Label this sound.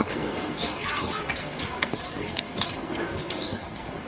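bird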